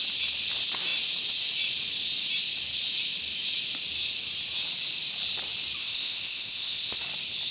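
Loud, shrill insect chorus, continuous with a steady pulsing, with a few faint clicks over it.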